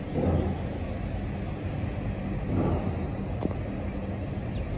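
Distant road traffic: a steady low rumble with a faint hum.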